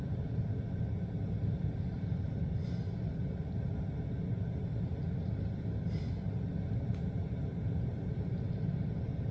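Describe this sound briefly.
Distant fireworks popping.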